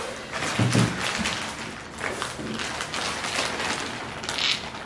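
Clear plastic bags of seafood boil rustling and crinkling as they are opened and handled, with a sharper crinkle near the end.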